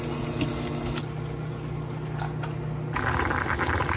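Kimchi stew bubbling at a boil in a stainless pot: a dense, rapid popping that starts suddenly about three seconds in. Before it there is a steady low hum with a few faint taps.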